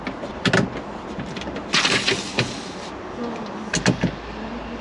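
Handling noises at the car's roll bar and seat: a few sharp clicks and knocks, with a brief rustling scrape about two seconds in and a louder knock at the end.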